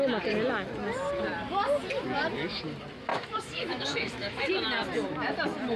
AAuf dem Sommer-Familienfest des Naturpark Hauses an einem Hör- Fühl und Riechstand.
Der Klang von Stimmen und Klangbeispielen. Im Hintergrund Hammergeräusche vom Schmiedestand.
At the summer family fair of the nature park house at a listen, feel and hear tent. The sound of voices and sound examples. In the background hammer sounds from the forging stand.
Hosingen, Luxembourg